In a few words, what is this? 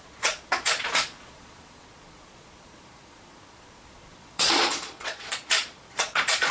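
air rifle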